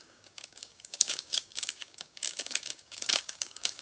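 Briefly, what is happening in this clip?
Foil wrapper of a 2020 Panini Prizm football card pack being torn open and crinkled by gloved hands.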